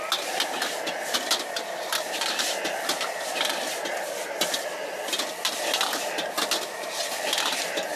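Metal ladle clanking and scraping against a wok in quick, irregular strokes as egg noodles are stir-fried, over the steady rushing of a high-flame gas wok burner.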